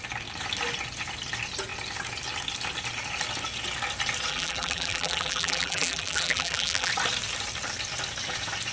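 Hot oil sizzling and crackling steadily in a cast-iron skillet as breaded chicken thighs fry.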